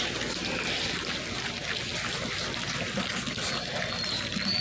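Basset hound puppies lapping and slurping wet puppy mush from a shallow metal bowl: a steady run of small wet smacks and clicks.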